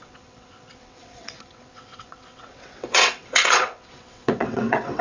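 Two sharp clacks about half a second apart, then a run of softer knocks and rattles: wooden pieces being handled and set against a jig on a table saw's metal top, with the saw not running.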